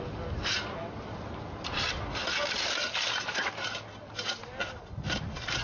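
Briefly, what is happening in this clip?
Two shovels digging into soil: a run of irregular scrapes and crunches as the blades cut and lift dirt.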